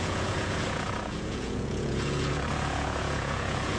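Bandit wood chipper running at full throttle and chipping branches, its engine drone under a dense grinding and rushing of wood being shredded and blown out the chute. The chipping noise thins briefly a little over a second in, then picks up again.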